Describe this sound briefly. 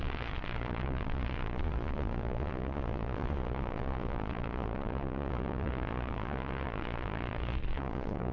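Steady wind buffeting the microphone over the rush of choppy sea water, heavy in the low end.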